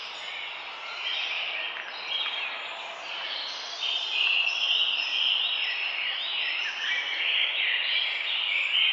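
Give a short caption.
Dense chorus of many small birds chirping and calling at once, short overlapping calls that keep up without a break.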